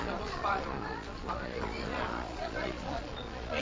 walking from West to East along the stalls, starting at the fountain up to beginning of Oststr, ; fewer stalls, fewer shoppers than other wise, every one waiting patiently in queues, chatting along…
i'm placing this recording here for a bit of audio comparison... even though my stroll in April 2020 is taking place a little closer round the church; during Christmas season the green market shifts because of the Christmas Market being set up round the church.